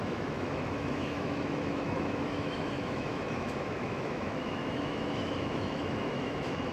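Steady rumble and hum inside a New York City subway car, with a low hum that comes and goes.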